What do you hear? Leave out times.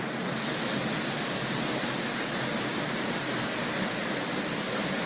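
Small waterfall and creek rushing over rocks.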